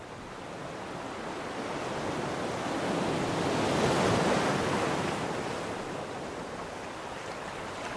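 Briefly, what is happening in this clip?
Ocean waves breaking and washing ashore, the surf swelling and ebbing slowly.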